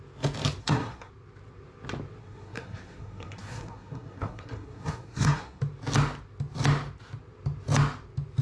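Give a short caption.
Large kitchen knife chopping a carrot into rounds on a plastic chopping board.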